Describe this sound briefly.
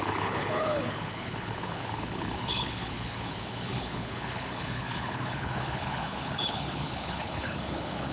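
Road traffic on a steep, wet mountain hairpin: motorcycle and car engines running as they pass close by.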